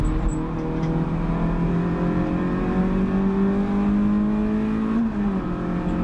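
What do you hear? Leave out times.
Renault Clio 182's 2.0-litre four-cylinder engine racing at full throttle, heard from inside the stripped cabin.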